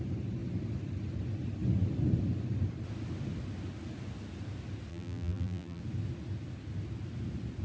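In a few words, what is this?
thunder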